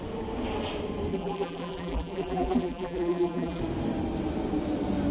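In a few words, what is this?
subway train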